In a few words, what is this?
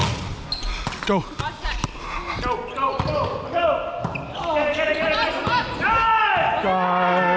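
ball bounce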